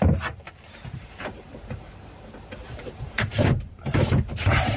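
A wooden table top set down with a knock, then clunks, knocks and scraping as an aluminium articulating table leg is handled and taken off its mount. There are two sharp knocks about three and a half seconds in, followed by a rattling scrape.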